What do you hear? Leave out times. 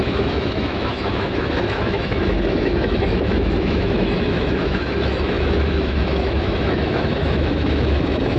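Coal hopper cars of a freight train rolling past, their steel wheels running on the rails in a steady rumble.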